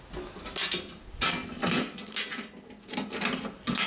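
A few separate clicks and knocks from hands handling a metal distribution board enclosure, its door being shut. The loudest knock comes about two seconds in and another near the end.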